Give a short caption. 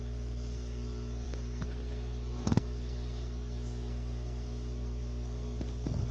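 Steady low electrical hum made of several steady tones.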